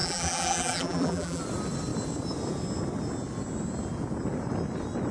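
Electric motor and propeller of an RC foam Extra 260 model plane whining at high throttle for takeoff, the pitch dropping back after about a second and a half. Gusty wind buffets the microphone throughout with a heavy low rumble.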